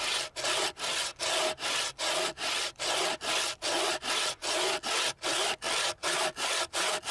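A 21-inch Bahco peg-tooth bow saw blade cutting through a small log in a steady rhythm of quick, even back-and-forth strokes. The teeth are freshly hand-filed and bite cleanly, with no rattling or vibration.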